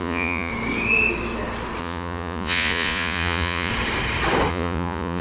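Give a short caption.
Inside a standing Tobu 10030 series electric train.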